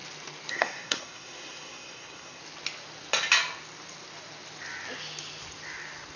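Thick tamarind kuzhambu of elephant foot yam at a rolling boil in a cast-iron kadai, bubbling steadily, with a few sharp clicks, the loudest about three and a half seconds in.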